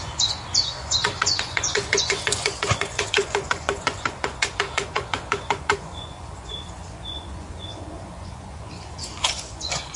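A knife tapping rapidly against a cut plant stem: a fast, even run of sharp knocks, about six a second, that stops after about five seconds, with a few more knocks near the end. Small birds chirp throughout.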